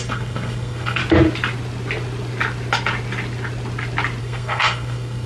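Scattered small clicks and knocks of a charger plug and cable being fumbled with while trying to plug it in, with a louder knock about a second in and another about four and a half seconds in, over a faint steady hum.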